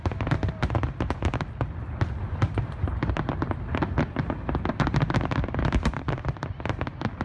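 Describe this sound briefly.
Fireworks display.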